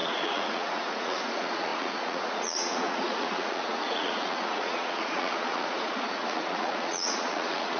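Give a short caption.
Steady rushing of flowing river water over rocks, with birds calling.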